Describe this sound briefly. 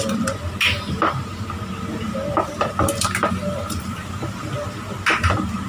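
Wooden spatula tapping and scraping against a plastic plate and a steel pot as sliced carrots are pushed into the pot of broth: scattered sharp clicks and knocks, about half a dozen, over a faint steady hum.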